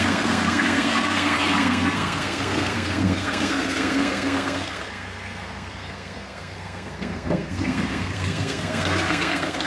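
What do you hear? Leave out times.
Urinal flushing: a click or two from the flush valve.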